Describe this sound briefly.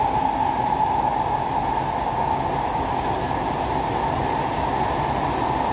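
SMRT C151A metro train running between stations, heard from inside the carriage.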